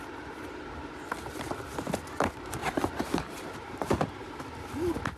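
Cardboard bangle boxes and their plastic covers being handled. Irregular taps, knocks and crinkles begin about a second in, over a steady room hum.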